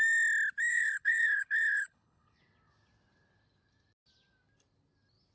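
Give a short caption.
Black-throated laughingthrush calling: four bouts of five or six loud, evenly spaced harsh notes.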